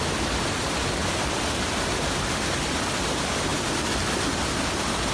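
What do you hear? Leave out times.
Rocky mountain stream and small waterfall.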